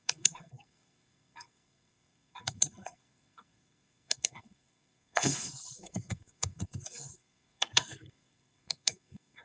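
Scattered sharp clicks and taps of a computer keyboard and mouse, in small clusters about once a second, with a denser run of clatter and rustle from about five and a half to seven and a half seconds in.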